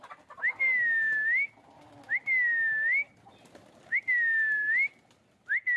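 A person whistling a loud, clear note over and over, about once every couple of seconds, to send released pigeons up into flight. Each whistle flicks up, holds a slightly sagging tone, and lifts again at the end.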